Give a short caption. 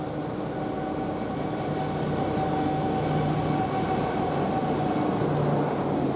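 Freight train of open wagons rolling past.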